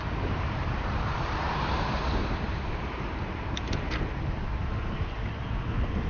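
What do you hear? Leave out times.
Wind rushing over a helmet or bike-mounted action camera on a moving bicycle, a steady heavy rumble with a faint steady hum underneath.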